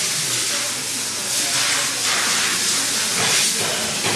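A steady hiss that swells irregularly, over light handling of shattered brass piston shoes on a steel workbench.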